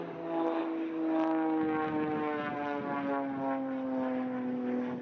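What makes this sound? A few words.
propeller airplane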